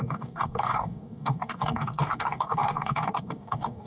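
Computer keyboard being typed on: quick runs of key clicks, with a short pause about a second in.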